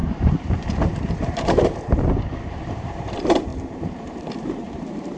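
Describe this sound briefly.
Wind buffeting the microphone over the rumble of a homemade electric go-kart, driven by hoverboard hub motors, rolling along a paved path.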